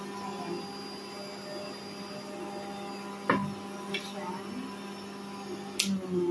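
Electric juicer's motor humming steadily, with a few sharp clicks and knocks about halfway through and near the end as the juice jug is handled.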